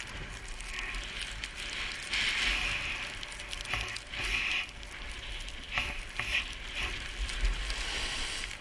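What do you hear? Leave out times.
Skis hissing and scraping over fresh snow on a groomed run, swelling and fading with the turns, with wind rumbling on the camera's microphone.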